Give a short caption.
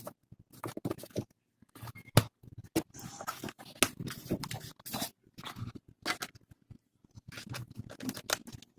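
Hands handling the plastic engine cover in a Suzuki WagonR's engine bay: irregular clicks, taps and scraping.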